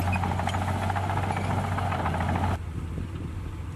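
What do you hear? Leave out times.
Komatsu D58P crawler bulldozer's diesel engine running under load, with its steel tracks clattering as it crawls over loose dirt.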